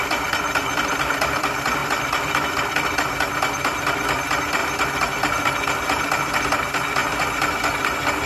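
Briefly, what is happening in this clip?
Vertical milling machine with a face mill taking a steady roughing cut along a steel angle: a constant machine drone with the cutter's chatter and several steady tones.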